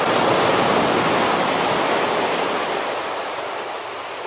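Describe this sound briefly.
Sea waves washing onto a beach.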